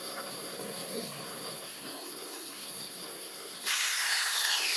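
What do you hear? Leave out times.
A small electric power tool cutting into the base of a turned wooden piece, its motor running with a high steady whine.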